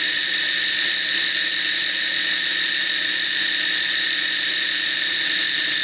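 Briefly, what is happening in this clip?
Food processor motor running steadily with a high whine, blending garlic as oil and lemon juice are streamed in to emulsify it into a thick, mayonnaise-like toum.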